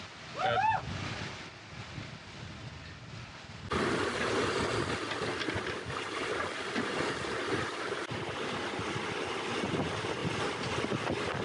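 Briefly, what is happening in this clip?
Wind rushing over the microphone and water rushing past the hulls of a Leopard 45 catamaran under sail.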